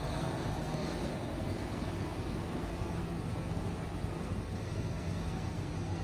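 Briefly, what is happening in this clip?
Scania P230 truck's diesel engine running as the lorry is driven.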